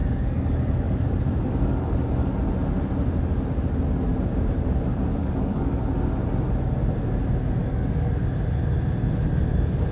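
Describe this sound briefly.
Volvo B7TL double-decker bus's six-cylinder diesel engine running under way, a steady low rumble with a faint whine that rises and falls a few times.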